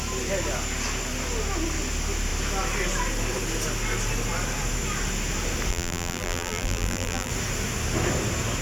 Ski Lift, Krynica-Zdrój, Poland - (657 BI) Ski lift ride
Binaural recording of ski lift ride from point of the queue, through gates to a part of ride itself.
Recorded with Sound Devices Mix-Pre6 II and DPA 4560 microphones.
województwo małopolskie, Polska, 26 July 2020, 14:10